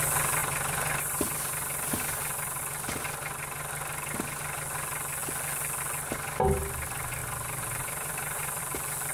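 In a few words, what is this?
car engine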